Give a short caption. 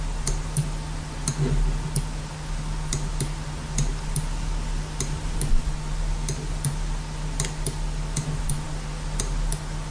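Irregular light clicks and taps of a stylus on a tablet screen as numbers are handwritten, with a few louder knocks now and then. A steady low electrical hum with a faint high tone runs underneath.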